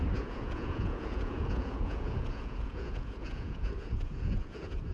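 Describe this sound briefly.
Wind buffeting the microphone of a camera carried while running: a steady low rumble with gusty swells and jostling thuds.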